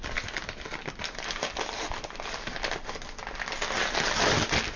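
Packing material crinkling and rustling as a wrapped beer bottle is dug out of a shipping box and unwrapped, with dense crackling throughout that grows loudest about four seconds in.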